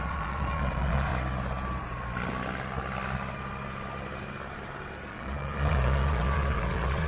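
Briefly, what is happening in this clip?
Diesel tractor engine working under load, its pitch stepping up and down several times as it pulls, with a thin steady high whine above the engine note.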